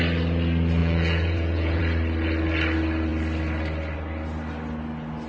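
Steady motor drone: a low hum with a few higher steady tones above it, fading slightly toward the end.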